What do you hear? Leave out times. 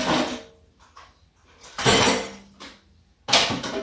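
Kitchenware being handled at the counter.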